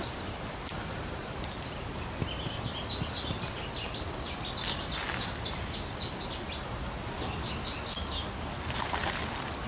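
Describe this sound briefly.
Small birds chirping in short runs of high notes over quiet outdoor ambience.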